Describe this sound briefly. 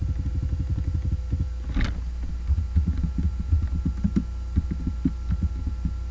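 Computer keyboard being typed on in quick runs of keystrokes, heard as dull low thumps over a steady electrical hum.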